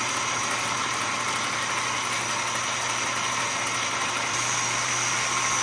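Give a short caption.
Metal lathe running steadily under power, its motor and belt drive giving a constant hum with a high whine, while a threading pass is cut on a steel drill-rod screw.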